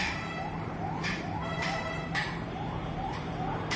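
Bakery machinery running with a steady hum and a rhythmic rising squeak about three times a second, with clattering now and then.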